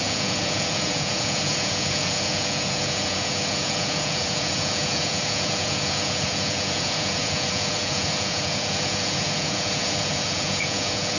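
A slow, steady exhale into a KETONIX breath ketone analyser, heard as a faint, even hiss.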